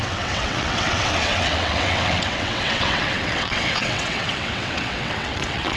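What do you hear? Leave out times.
Gusty wind and rain: a steady rushing that swells and eases in gusts, with a few sharp ticks.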